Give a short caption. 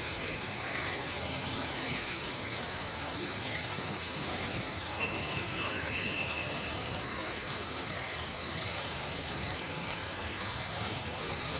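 Steady, high-pitched, unbroken drone of insects.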